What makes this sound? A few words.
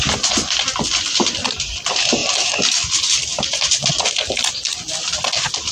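suckling animals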